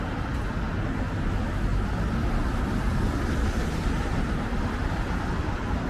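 Steady city street noise, mostly a low rumble of road traffic, with no distinct events standing out.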